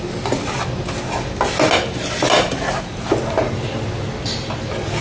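A wooden spatula stirring and scraping sugar as it melts in a nonstick frying pan, with irregular knocks against the pan, the two loudest about two and two and a half seconds in. A steady low hum runs underneath.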